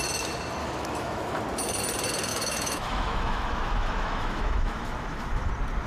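Street ambience: a thin, high whine comes and goes in the first three seconds. Then, after a sudden change, a low rumble of traffic sets in with faint regular ticking over it.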